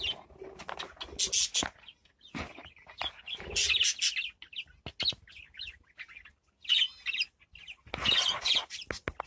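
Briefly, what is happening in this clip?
Budgerigars chirping and warbling: a dense run of high chatter, a short pause.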